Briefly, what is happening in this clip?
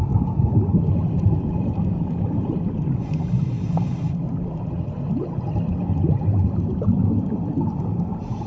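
Underwater sound of scuba divers breathing from their regulators.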